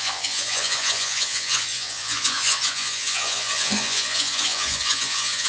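A metal wire whisk stirring a thin liquid of milk, sugar and yeast in a bowl. The liquid swishes steadily, with many quick light clicks of the wires against the bowl.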